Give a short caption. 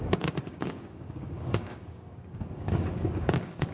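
Aerial fireworks bursting.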